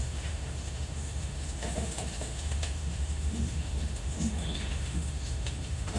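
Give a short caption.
Chopped onions frying in hot oil in an aluminium pot on a gas burner: a steady sizzle with scattered small pops.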